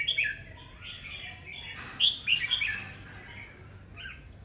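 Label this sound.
bulbul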